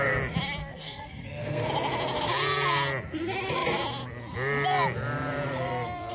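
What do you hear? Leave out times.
A large mob of young sheep bleating, many overlapping calls rising and falling without a break.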